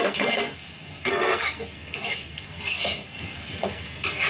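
A spatula scraping and stirring diced fried potatoes in a black pan in a series of uneven scraping strokes, over a faint sizzle of frying.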